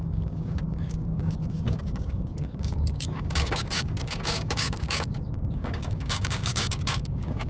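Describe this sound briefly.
Plastic underbody shield being worked back into place under the truck: a few scattered clicks.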